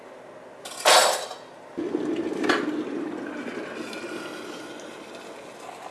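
A loud clatter of kitchenware about a second in. Then water is poured from a red kettle into a ceramic mug holding a tea infuser: a steady splashing pour that slowly fades, with a light clink partway through.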